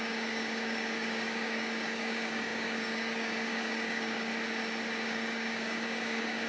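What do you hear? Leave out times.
Countertop electric blender running steadily, puréeing a watery green masala of mint and coconut.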